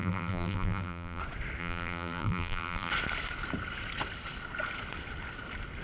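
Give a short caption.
Water rushing and sloshing along the hull of a Hobie Tandem Island sailing kayak under sail, with wind rumbling on the microphone and a faint steady high whine. A few sharp splashes break through.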